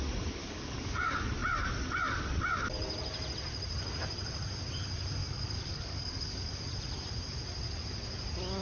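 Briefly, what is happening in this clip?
Late-summer insect chorus.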